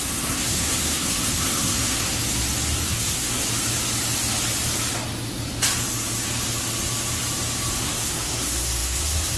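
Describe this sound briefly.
Gravity-feed spray gun hissing steadily as it lays on candy paint coats at low air pressure.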